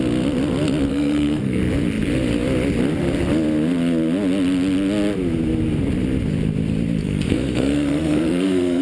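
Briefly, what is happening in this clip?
Motocross bike engine at racing speed, revving up and down over and over as the rider accelerates, shifts and backs off for the track's straights and turns.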